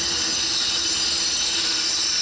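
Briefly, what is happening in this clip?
Double-deck metronom regional train running slowly through the station, its wheels giving a steady, high-pitched squeal over the rumble of the train.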